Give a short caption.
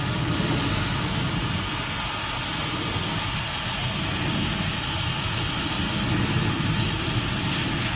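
2000 W electric heat gun running, its fan blowing a steady rush of hot air onto paint to soften it for scraping.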